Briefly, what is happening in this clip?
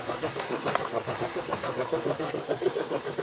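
Chinese QJ-class 2-10-2 steam locomotive working a train, its exhaust chuffing in a fast, even rhythm that carries on without a break.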